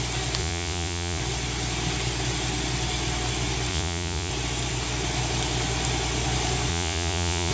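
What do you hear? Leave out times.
Narrow-gauge diesel locomotive's engine running steadily as the train slowly approaches, growing louder as it comes near.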